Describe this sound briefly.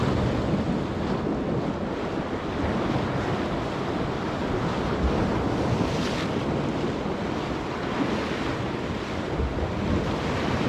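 Waves breaking and washing against a rock jetty, with wind buffeting the microphone.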